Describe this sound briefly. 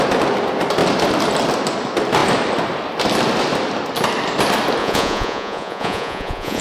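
Dense crackling noise made of many small rapid clicks and pops.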